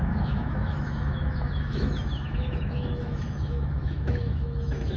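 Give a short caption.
Small songbirds chirping in quick runs of short notes over a steady low hum.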